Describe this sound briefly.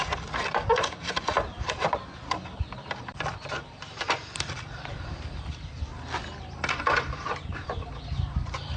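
Irregular knocks, clicks and scraping from hand work on parts, over a faint low steady hum.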